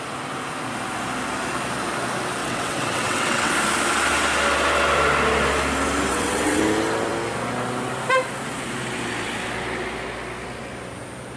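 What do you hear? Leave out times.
Road traffic passing.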